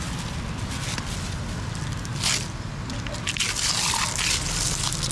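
Outdoor street ambience: a steady low rumble with scattered scrapes and clicks over it.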